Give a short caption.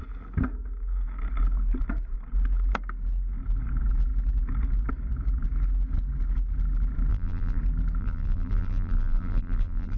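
Mountain bike riding noise picked up by an action camera: knobbly tyres rolling on a rough lane and wind buffeting the microphone.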